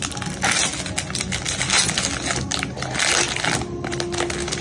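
Foil wrapper of a hockey card pack being torn open and crinkled by hand, with three louder bursts of crinkling.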